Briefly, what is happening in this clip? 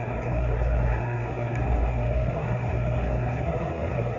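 Semi-truck engine drone and road noise heard from inside the cab while driving, steady and even throughout.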